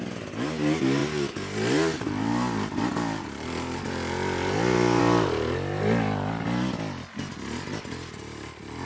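Enduro dirt bike engine revving up and down over and over as the throttle is worked on a steep climb, loudest about halfway through.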